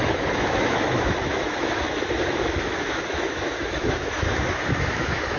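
Low surf washing onto a shingle beach in a steady hiss, with wind buffeting the microphone.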